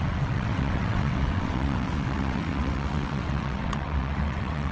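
Steady low rumbling background noise, with a faint click about four seconds in.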